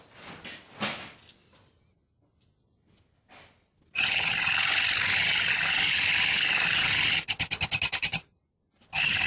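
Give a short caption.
A small corded handheld power tool is worked against the steel axe head in three runs that start and stop sharply.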